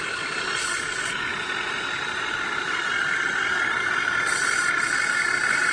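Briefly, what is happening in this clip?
Huina 1580 RC excavator's electric motors and gearboxes whining steadily while the arm and bucket dig sand. A higher-pitched whine cuts in and out several times as different functions are worked.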